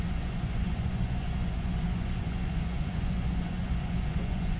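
Steady low hum with a faint hiss over it, unchanging throughout, with no speech.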